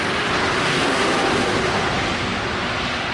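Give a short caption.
Passenger train running through a level crossing: a loud, broad rush of wheel and rail noise that eases as the train pulls away.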